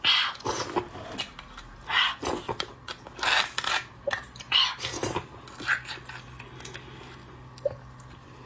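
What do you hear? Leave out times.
A metal spoon scraping and clinking against split roasted beef bones as bone marrow is scooped out, between wet chewing and slurping sounds of eating, in irregular short bursts.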